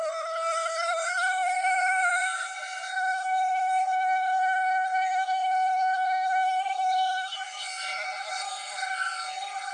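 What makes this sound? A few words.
warning siren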